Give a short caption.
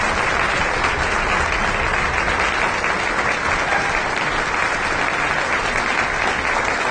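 Concert hall audience applauding steadily, tapering slightly.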